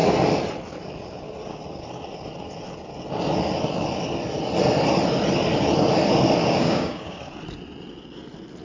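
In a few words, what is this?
propane torch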